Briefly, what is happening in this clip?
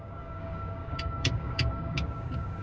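Low rumble of an ambulance cab with its engine running.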